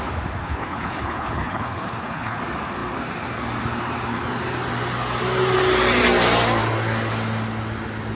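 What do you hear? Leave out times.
Road traffic passing on a street.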